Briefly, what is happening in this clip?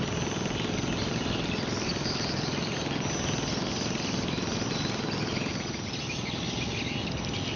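Steady rumble and rushing wash of a large cargo ship passing close by.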